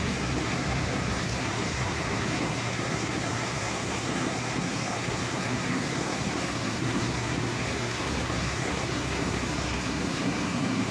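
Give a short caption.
Boeing Stearman biplane's radial engine and propeller running steadily in flight, heard from the open cockpit with heavy wind rush.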